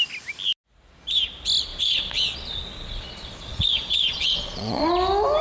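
Birds chirping in short high notes, cut off for a moment about half a second in and then resuming. Near the end a wolf howl rises in pitch and is held.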